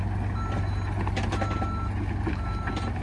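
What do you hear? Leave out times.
2012 Caterpillar mini excavator's diesel engine running steadily while the machine is worked.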